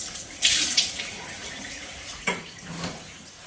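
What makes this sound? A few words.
sink tap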